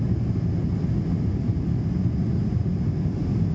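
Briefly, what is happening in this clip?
Boeing 747-400 cabin noise while climbing after takeoff: jet engines and rushing air make a steady, dense low rumble. A faint, steady high tone sits above it.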